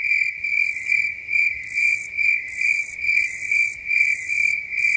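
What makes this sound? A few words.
cricket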